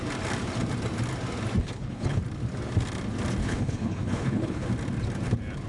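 Cockpit noise of a jet airliner rolling on a snow-covered runway: a loud, steady low rumble with a few sharp knocks, the strongest about two and three seconds in.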